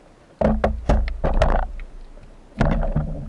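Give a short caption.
Muffled underwater sound picked up through a waterproof camera housing: irregular knocks and thuds.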